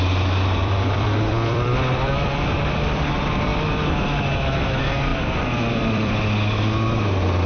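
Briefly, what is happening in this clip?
Vortex ROK GP 125cc two-stroke kart engine heard onboard at racing speed, revving up and dropping off again and again as the kart accelerates and lifts through corners.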